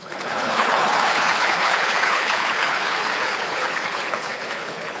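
Audience applauding, rising quickly at the start, then slowly dying down.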